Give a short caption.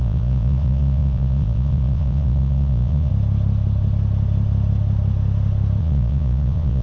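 Lexus IS350's 3.5-litre V6 heard at the tip of an HKS Hi Power cat-back exhaust with an Invidia mid-pipe, idling with a steady deep drone.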